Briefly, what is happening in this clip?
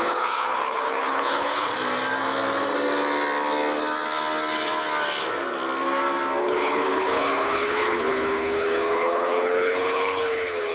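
MotoGP racing motorcycle engines on track, their pitch climbing and dropping again and again through gear changes.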